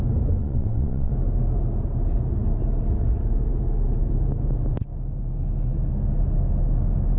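Ford Mustang GT with its 5-litre V8, heard from inside the cabin while cruising at motorway speed: a steady low drone of engine and road noise. A single sharp click comes about five seconds in.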